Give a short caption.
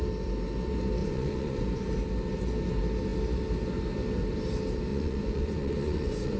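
Cabin noise inside an Airbus A320neo taxiing: a steady low rumble with a thin steady whine over it.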